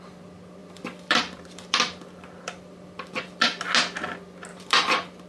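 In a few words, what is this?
battery cells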